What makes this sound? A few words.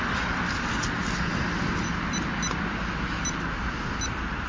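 pinpointer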